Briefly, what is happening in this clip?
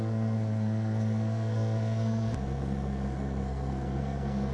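Boat's outboard motor running steadily as the jon boat moves across the water.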